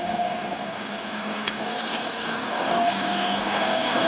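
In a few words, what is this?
water pump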